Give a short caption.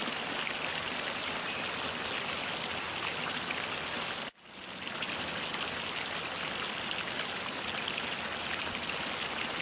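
Steady rush of running, splashing water.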